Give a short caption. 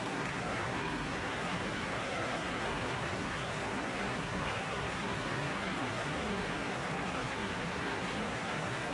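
Steady rush of airflow and engine noise from a light aircraft in flight, picked up by a camera mounted outside the airframe. It is an even, unbroken roar with no distinct engine note standing out.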